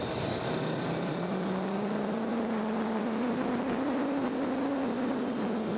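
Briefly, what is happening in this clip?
Motorcycle engine heard from on board, its pitch rising and falling several times as the rider opens and closes the throttle through a run of bends, over a steady rush of wind noise.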